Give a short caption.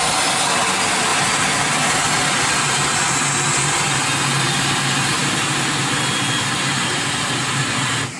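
Homemade turbocharger gas turbine running with a loud rushing roar and a high turbine whine.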